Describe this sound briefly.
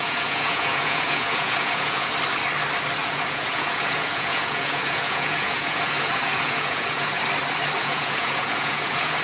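Tape plant extrusion line machinery running: a loud, steady industrial drone with a few constant hum tones, one low, one mid and one high-pitched whine.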